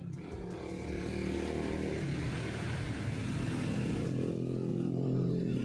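A motorcycle engine passing on the street. Its note and loudness build to a peak about four and a half seconds in, then fade near the end.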